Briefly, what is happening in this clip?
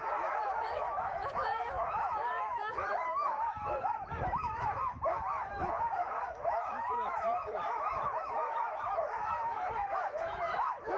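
A yard full of sled dogs barking, yipping and howling all at once, many voices overlapping in a continuous chorus.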